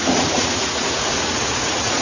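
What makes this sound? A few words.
water hose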